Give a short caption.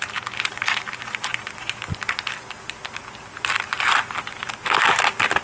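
Foil wrapper of a trading-card pack crinkling and tearing open by hand, in three short spells of crackling.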